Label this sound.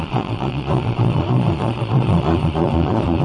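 rasp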